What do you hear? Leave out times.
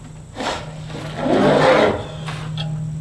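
A sheet of steel siding handled against a wall: a soft knock.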